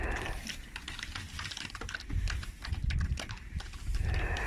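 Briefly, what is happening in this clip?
Cattle pulling hay from a metal hay rack and chewing it: a dense run of crisp, irregular clicks and rustles.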